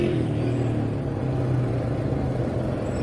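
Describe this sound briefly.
City traffic.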